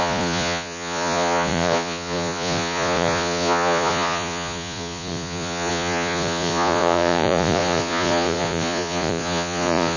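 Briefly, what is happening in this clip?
High-pressure washer jet spraying water against a truck's muddy bodywork.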